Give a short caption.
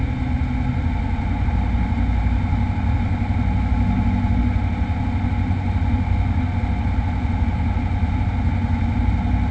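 Single-engine light aircraft's piston engine and propeller running steadily on final approach, heard from inside the cabin.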